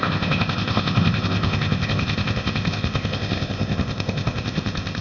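Two-wheel hand tractor's single-cylinder diesel engine running steadily with a rapid, even chugging beat as the tractor works through deep paddy mud.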